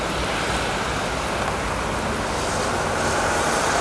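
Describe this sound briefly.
Steady rush of passing road traffic.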